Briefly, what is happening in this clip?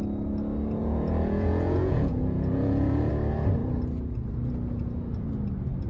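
Dodge Charger SRT's V8 heard from inside the cabin, accelerating under power in paddle-shift manual mode.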